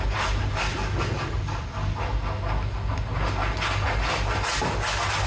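Flat paintbrush stroking acrylic paint across a stretched canvas: a run of faint, scratchy brush strokes that come faster and closer together about four and a half seconds in.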